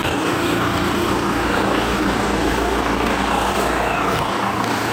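A vehicle engine idling steadily, a low even hum, with a sharp click near the end.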